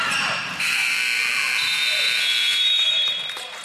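Gymnasium scoreboard buzzer sounding one steady tone for about two seconds, starting just under a second in. Voices in the gym come before it, and a basketball bounces near the end.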